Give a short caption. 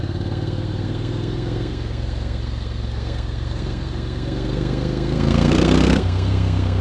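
Honda X-ADV 750's parallel-twin engine through an SC-Project titanium slip-on exhaust, accelerating in rising sweeps that drop back at each gear change.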